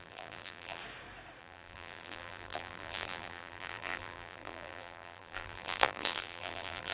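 Steel wool on a shaft twisted and scrubbed inside the bushing bore of a cast steel door hinge, scouring out rust: a soft, scratchy rubbing, with a few sharper clicks near the end.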